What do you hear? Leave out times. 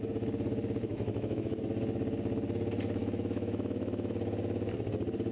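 Motorcycle engine idling steadily, with a fast even pulse of firing strokes.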